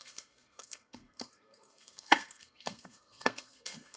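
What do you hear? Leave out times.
Trading cards and their plastic pack wrappers being handled: irregular crinkling, rustling and sharp flicks and snaps of card stock, with a few louder snaps.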